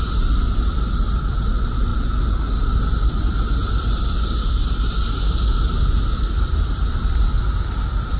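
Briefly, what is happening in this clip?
Chorus of Brood X periodical cicadas: a steady, high, droning buzz that swells and fades in slow waves, with a lower steady drone beneath it. A low rumble of wind on the microphone runs underneath.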